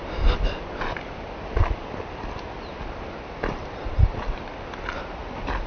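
Footsteps of a hiker walking on a dirt trail: uneven soft thuds about one a second, over a faint steady hiss.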